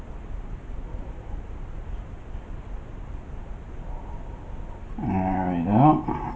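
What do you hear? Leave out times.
A thin stream of water trickling steadily as it is poured off the top of a jar of settled black slurry.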